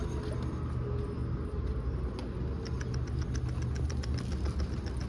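A steady low engine-like hum runs throughout. About halfway through comes a quick run of light, high clicks, several a second.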